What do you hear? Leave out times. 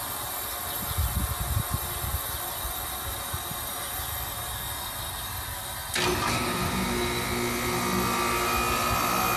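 Heat pump outdoor unit short cycling.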